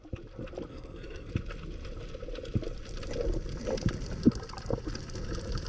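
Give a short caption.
Underwater sound picked up by a submerged action camera during spearfishing.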